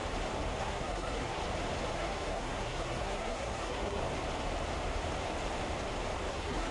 Parkkade, Rotterdam, Netherlands - Ventilation system Maastunnel
Ventilation system inside the Maastunnel. It was a very windy day, the sound of the wind moves through the ventilation system of the tunnel creating a rich noise. It is possible to hear a scooter too. Recording made with Usí pro mics.